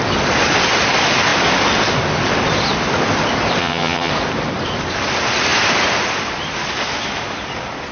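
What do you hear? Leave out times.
Sea waves washing in, two swells of rushing surf rising and falling.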